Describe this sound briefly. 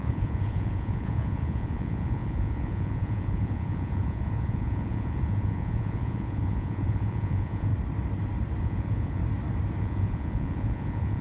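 Steady cabin noise inside a Boeing 737-800 on approach: a low, even rumble of airflow and its CFM56 engines, with a few faint steady high tones above it.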